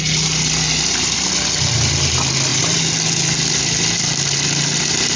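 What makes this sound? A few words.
water tap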